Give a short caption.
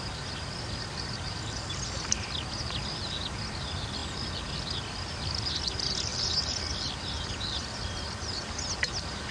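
Rural outdoor ambience: a steady high insect-like buzz.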